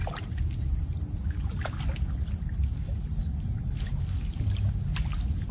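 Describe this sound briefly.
Water splashing and sloshing in a few short, scattered bursts over a steady low rumble.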